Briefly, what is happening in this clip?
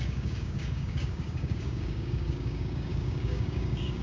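Motor scooters and cars in traffic running with a heavy low rumble.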